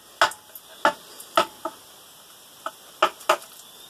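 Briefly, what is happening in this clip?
A long-handled spoon stirring peanut butter and strawberry jam in a divided food tray: a string of sharp, irregular clicks and taps as the spoon knocks against the tray compartment, some coming in quick clusters.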